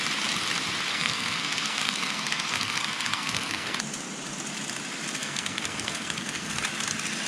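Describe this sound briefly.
N-gauge model electric trains running on layout track: a steady fine rattle and whir of small wheels on rail and the motor.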